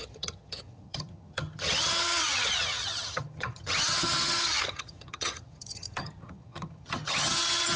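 Cordless drill-driver with an 11 mm (7/16-inch) socket backing out the end-cover bolts of a Gast rotary vane pump: three short runs of the motor, about one and a half, three and a half and seven seconds in, each whining up to speed and winding down. Small clicks between the runs.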